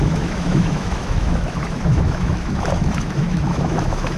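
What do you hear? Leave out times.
Wind buffeting the microphone over the rush of water along the hull of a small sailboat under way: a continuous low noise that swells and eases without pause.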